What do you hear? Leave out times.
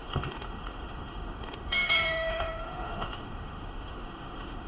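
Plastic courier bag crinkling and rustling as it is handled and pulled off a shipping box, in irregular bursts.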